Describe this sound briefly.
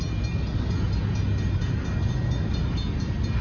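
Freight train of covered hopper cars rolling steadily past, a continuous low rumble of wheels on rail. A grade-crossing warning bell keeps ringing over it.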